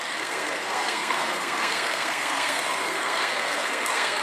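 O-gauge model steam locomotive and coaches running along the layout track, a steady rolling noise mixed with the general hum of the exhibition hall.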